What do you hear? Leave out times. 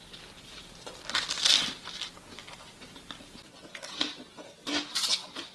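Toasted baguette crunching in several short, crisp crackles.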